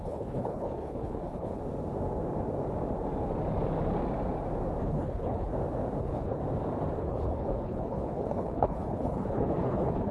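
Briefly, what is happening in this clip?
Steady low rumble of wind on the microphone and road noise from riding a bicycle through city traffic.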